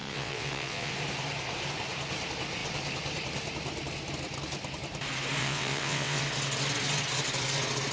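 Engines of classic Holden cars and utes driving slowly past one after another at low revs. The engine sound grows louder and fuller about two-thirds of the way through as a ute passes close.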